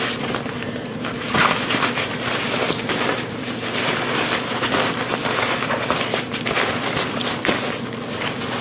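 Ripstop nylon fabric of a packable daypack rustling irregularly in the hands as the pack is folded and tucked into its own pocket, with a few short sharp clicks.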